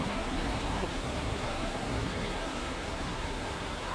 Broadway, Brooklyn, NY, USA - M Train and Rain
Waiting for the M train on Marcy Avenue, Brooklyn.
Heavy rain and thunder.
Zoom h6
20 June 2019, ~03:00